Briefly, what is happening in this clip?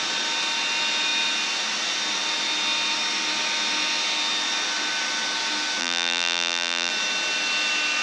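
Small handheld vacuum cleaner running steadily, a steady rushing noise with several thin motor whines over it, as it sucks up drilled-out epoxy resin chips from the table surface.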